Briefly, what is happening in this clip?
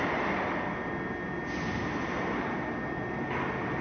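Automatic foundry casting conveyor line running.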